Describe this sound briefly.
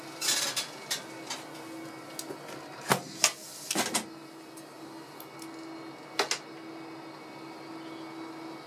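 Inside the cab of a class 362 electric locomotive at standstill: a steady electrical hum with scattered sharp clicks and knocks.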